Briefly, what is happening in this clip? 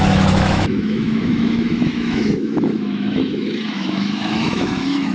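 Off-road race vehicle engines revving hard, the pitch rising and falling again and again as the drivers work the throttle.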